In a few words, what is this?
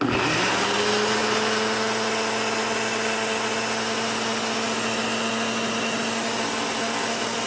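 blender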